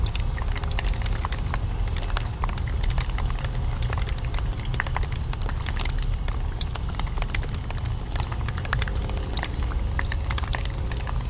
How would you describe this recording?
some wet, slushy snow melting off a roof and dripping into a puddle at the base of a concrete block wall. I'm walking on what's left of the crunchy snow and ice. We can hear some construction noises reflected off the wall. Recorded with an Olympus LS-10 and LOM mikroUši + windbubbles